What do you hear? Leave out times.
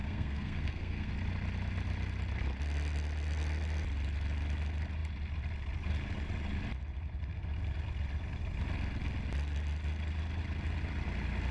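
Racing kart engine running hard through laps, heard onboard over steady wind and road noise.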